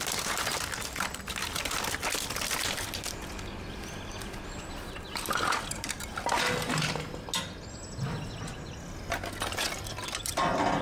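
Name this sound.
pouring water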